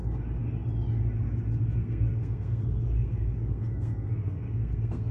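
Steady low rumble, like a running engine or distant traffic, with a few faint high chirps over it.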